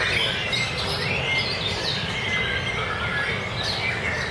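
Caged white-rumped shamas (murai batu) singing over one another in dense, overlapping whistled phrases, over a steady low rumble.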